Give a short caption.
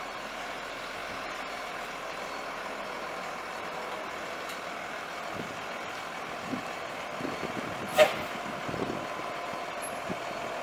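A 1993 Ford F800 box truck's 7.8-litre inline-six diesel engine running steadily and slowly growing louder.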